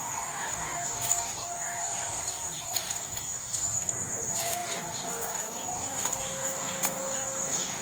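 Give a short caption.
Rural field ambience: a steady high-pitched insect drone, with faint animal calls now and then.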